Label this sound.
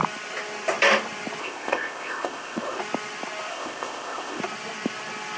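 woodworking glue-up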